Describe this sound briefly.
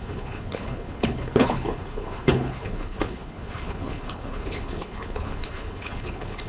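Close-miked wet eating sounds: balut (boiled fertilised duck egg) and rice eaten by hand, with chewing, squishing and sticky clicks of saucy fingers and lips.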